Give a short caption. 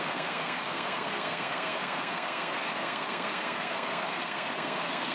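Shallow stream rushing steadily over a rocky riffle.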